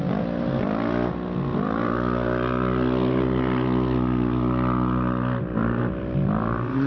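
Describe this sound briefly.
Side-by-side UTV race cars' engines running at high revs.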